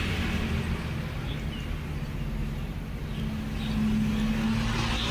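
A motor or engine running with a low, steady hum that grows louder in the second half.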